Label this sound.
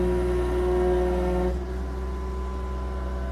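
excavator engine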